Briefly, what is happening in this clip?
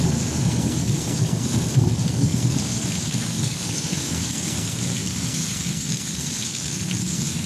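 Heavy rain falling steadily and splashing on a tiled roof terrace during a thunderstorm.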